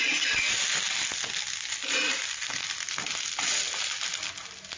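Ghee sizzling and crackling on a hot iron tawa under a filled roti, with light clicks and scrapes as the roll is folded over on the pan. The sizzle fades toward the end.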